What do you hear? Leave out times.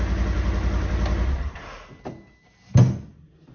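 Polaris Ranger XP 1000's twin-cylinder engine idling with a steady low pulse.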